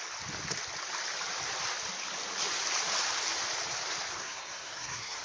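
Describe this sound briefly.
Steady rushing of wind and water aboard a sailing catamaran under way, with wind buffeting the microphone in low thumps.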